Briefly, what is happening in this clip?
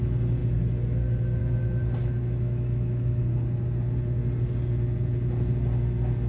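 Steady whirring hum of a hair dryer blowing air through a pipe into a homemade waste-oil burner stove.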